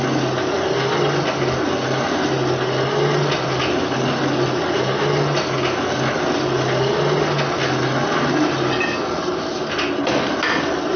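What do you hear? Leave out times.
Forge air blower running with a steady hum while the pipe heats in the fire.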